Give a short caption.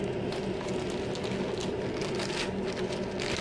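Plastic parts bags crinkling and rustling as gloved hands sort through a box of small switches, with scattered sharp crackles, over a steady low hum.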